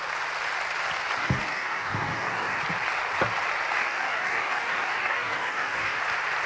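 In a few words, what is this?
audience applause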